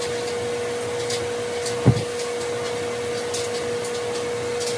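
Steady electric motor hum with a constant pitched tone, broken by a single short thump about two seconds in.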